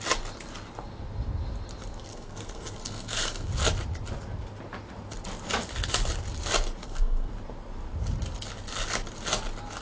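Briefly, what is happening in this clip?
Foil trading-card packs being torn open and their wrappers crinkled, with the cards inside handled; irregular bursts of tearing and crinkling.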